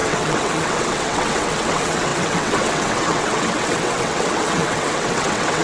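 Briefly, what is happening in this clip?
A quieter outdoor background fades away.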